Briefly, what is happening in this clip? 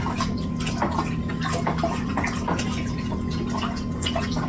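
Beer-kit wort being stirred with a long spoon in a plastic fermenting bucket: liquid swishing and dripping, with irregular light knocks of the spoon against the bucket. A steady low hum runs underneath.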